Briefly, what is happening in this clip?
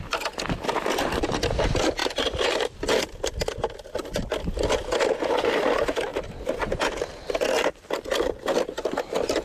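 Close handling noise: a jacket rustling and a round ice-fishing tip-up scraping and clicking as it is picked up from the ice. The noise is loud and uneven, broken by many short knocks.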